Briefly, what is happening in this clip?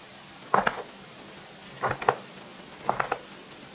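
Plastic dough scraper pressed down through strips of glutinous rice dough, tapping the wooden cutting board with each cut.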